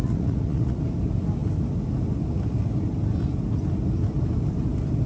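Boeing 767 cabin noise in flight shortly after takeoff: a steady, loud, low rumble of jet engines and airflow, heard from a window seat over the wing.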